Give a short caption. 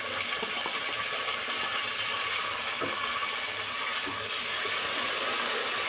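Chopped tomatoes sizzling as they fry with onions in a steel pot.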